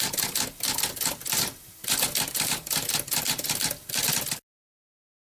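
Mechanical typewriter typing, keys struck about four times a second, with a brief pause a little before halfway; it cuts off suddenly just after four seconds in.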